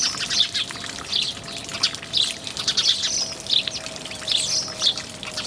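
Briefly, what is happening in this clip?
A group of house sparrows chirping continuously, many short, quick chirps overlapping.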